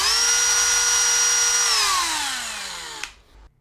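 Cordless Dremel rotary tool with a cutoff wheel fitted, running free: its whine rises quickly as it spins up, holds steady for about a second and a half, then falls in pitch as it winds down after switch-off, cutting off about three seconds in.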